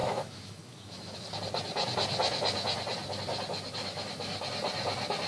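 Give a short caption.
Felt-tip marker scratching across paper as it colours in quickly.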